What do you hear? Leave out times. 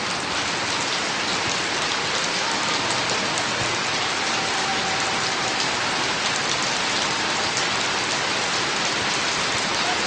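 A steady, even hiss like falling rain, with a few faint light ticks scattered through it.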